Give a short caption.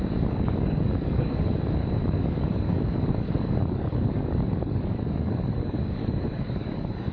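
Filled pet-chew extrusion line running: a single-screw extruder and its wire-mesh conveyor make a steady, dense machine noise with a thin high whine.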